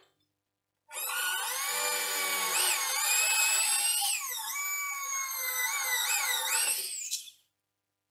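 Corded electric drill boring a hole through a thin iron plate. The motor whine starts about a second in and dips in pitch several times as the bit bites and loads the motor, then winds down near the end.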